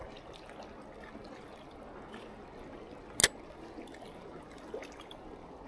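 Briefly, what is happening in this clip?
Seawater lapping and trickling among concrete tetrapods and rocks at the water's edge.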